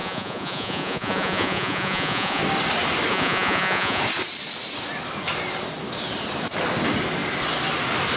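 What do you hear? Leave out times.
Robotic case-packing cell running.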